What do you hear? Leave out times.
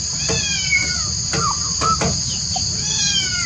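Newborn puppies squealing and whining: a run of short cries that fall in pitch, one after another, with a few soft knocks, over a steady high hiss.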